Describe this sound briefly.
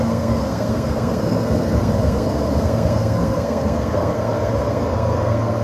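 MSR Pocket Rocket canister stove burning steadily under a pot of water, a constant hiss.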